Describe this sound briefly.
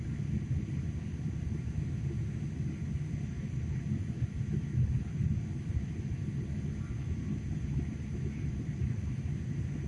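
Steady low rumble of an airliner in flight, heard from inside the passenger cabin: engine and airflow noise, even and unchanging.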